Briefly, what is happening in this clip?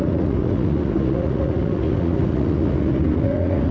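Vehicle engine running steadily while travelling along a road, heard from on board over a low rumble of road noise.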